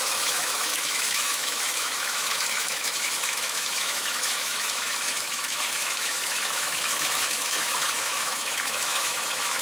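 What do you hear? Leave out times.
Water running steadily from a bathtub spout into the tub, splashing over a hand held in the stream, with the shower valve turned to its hot stop to test how hot the water gets.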